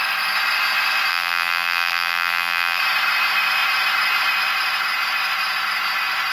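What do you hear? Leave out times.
Hornby OO gauge Class 67 model locomotive's Zimo sound decoder playing the recorded GM-EMD diesel engine running steadily as the model moves, heard through its small onboard speaker.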